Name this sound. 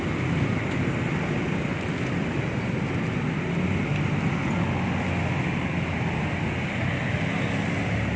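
traffic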